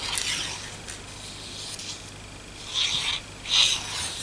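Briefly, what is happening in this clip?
Sheets of cardstock being handled and moved about on a craft mat: a few short, soft rustles and slides of paper.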